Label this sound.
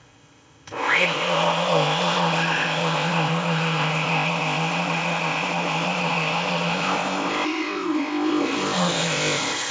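router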